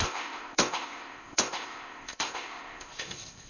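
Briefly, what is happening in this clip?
Gunshots echoing in an indoor shooting range: about seven irregularly spaced shots.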